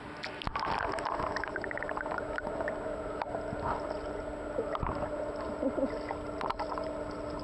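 Heard underwater in a swimming pool: bubbling and gurgling with sharp clicks over a steady low hum, busier from about half a second in.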